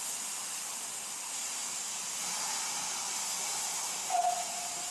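Steam locomotive moving slowly with a steady hiss of steam escaping from its open cylinder drain cocks. A short, clear tone sounds about four seconds in.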